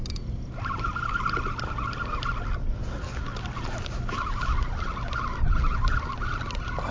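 Spinning reel being cranked steadily, its gears whirring, as a hooked snook is reeled in; the whirring pauses briefly about three seconds in.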